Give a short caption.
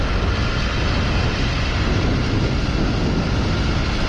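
2005 New Holland LB90-B backhoe loader's diesel engine running steadily and loudly as the machine digs into a dirt pile with its front loader bucket and drives.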